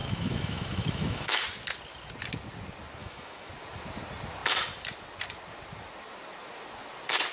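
Three shots from a Crosman Vigilante CO2 pellet revolver, about three seconds apart, each sharp crack followed by one or two fainter clicks.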